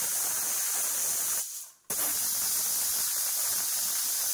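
Aluminium pressure cooker venting steam through its weighted valve: a steady, loud hiss, the cooker's "whistle" that signals it has come up to pressure. It breaks off for a moment about two seconds in, then resumes.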